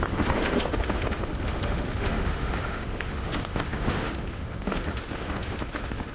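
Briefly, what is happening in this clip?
Enduro mountain bike ridden fast down a dirt and leaf-covered forest trail: a steady low rumble of tyres on the ground, with frequent rattles and knocks from the bike over roots and stones.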